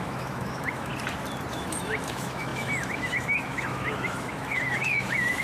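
Several birds calling with short, scattered chirps and whistled notes over a steady low background hum.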